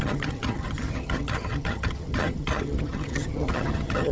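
Felt-tip marker writing on paper: a run of short scratchy strokes as a formula is written out.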